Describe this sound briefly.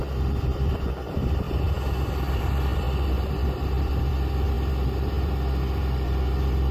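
Heavy 8x8 military truck's diesel engine idling steadily, a constant low hum.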